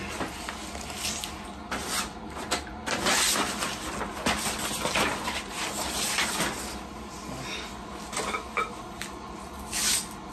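Irregular rustling and light knocks as paper and a shirt are handled, with a few louder rustles in the middle and one near the end.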